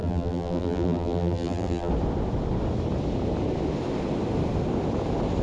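Surf washing up the beach, with wind blowing steadily on the microphone.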